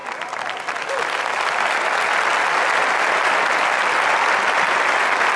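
Audience applause that builds over the first couple of seconds, then holds steady.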